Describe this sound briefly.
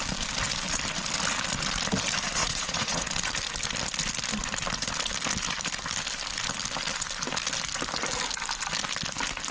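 Food frying in hot oil in a pan: a dense, crackling sizzle.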